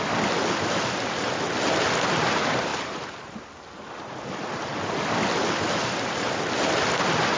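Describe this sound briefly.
Ocean surf: waves washing in on a beach.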